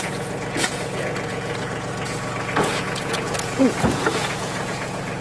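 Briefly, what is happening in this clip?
Steady low hum of an idling pickup truck engine under frequent sharp clicks and knocks of a shovel working material in the metal truck bed and dry stalks being handled and cracked, with faint voices.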